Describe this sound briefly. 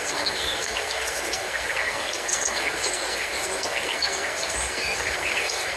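Songbirds chirping, many short high calls scattered throughout, over a steady rush of flowing river water.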